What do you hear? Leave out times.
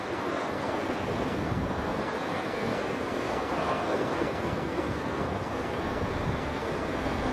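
Wind buffeting the microphone aboard a moving Mersey ferry, with gusty low rumbles that come and go over a steady rush of wind and water.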